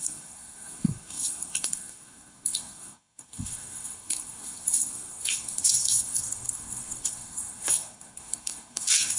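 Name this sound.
rustling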